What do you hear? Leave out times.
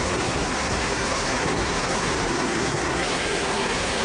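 Waterfall rushing.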